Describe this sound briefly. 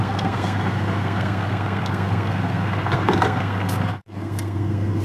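A steady low mechanical hum runs throughout, over soft sounds of a metal spoon stirring a thick creamy dessert in a glass bowl.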